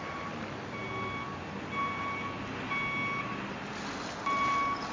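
Truck reversing alarm beeping at one steady pitch, about once a second, each beep half a second long, over a low engine rumble. The beeps and rumble get louder near the end.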